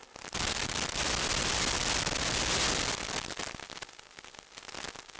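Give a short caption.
Loud crackling static hiss from an analog FPV video link.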